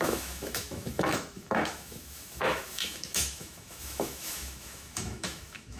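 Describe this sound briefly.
Mahjong tiles clacking on the table.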